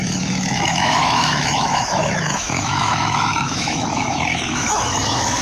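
Lion growling: one long continuous growl with two brief breaks between about two and three seconds in.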